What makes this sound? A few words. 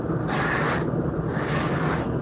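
brush on fur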